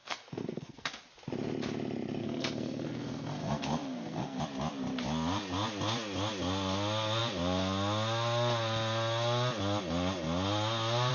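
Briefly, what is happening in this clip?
A few knocks.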